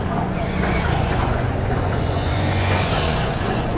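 A motor vehicle's engine running with a steady low hum. Its noise swells about midway, and the hum eases off shortly after.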